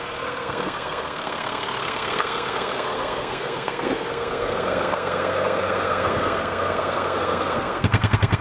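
Fiat Ducato-based motorhome's diesel engine running as it drives slowly over a grassy track, slowly growing louder. Near the end it turns into a close, fast, even diesel clatter of about thirteen beats a second, the engine at idle.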